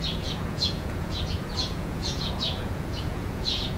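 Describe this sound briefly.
Eurasian tree sparrows chirping.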